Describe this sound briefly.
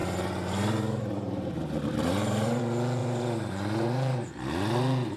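Five-cylinder engine of a Group-B-style Audi drift car running and being revved, its pitch rising and falling in about four blips.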